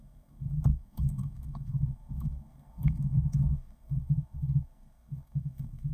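Typing on a computer keyboard: soft key clicks and low thuds in short, irregular runs.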